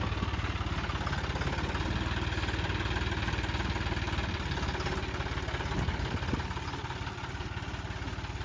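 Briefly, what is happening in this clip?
John Deere 5310 tractor's three-cylinder diesel engine running steadily as the tractor drives slowly.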